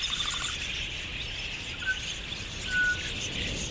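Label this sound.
budgerigar flock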